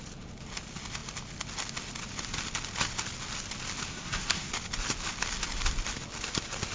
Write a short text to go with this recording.
Recording of sound from a feather flag at entrance to parking lot for REAL WC soccer field.